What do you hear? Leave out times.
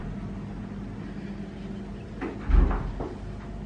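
Steady low hum.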